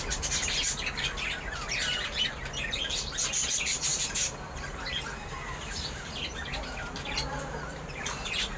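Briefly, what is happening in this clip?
Pet budgerigar chirping and chattering: bursts of quick, high warbling chirps and clicks that come and go.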